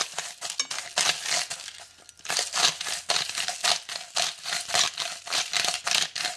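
Salt being ground from a bottle-style salt grinder over apple slices in a frying pan: a rapid run of short crunchy rasping strokes, several a second, with a brief pause about one and a half seconds in.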